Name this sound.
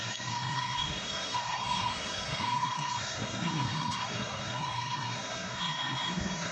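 traffic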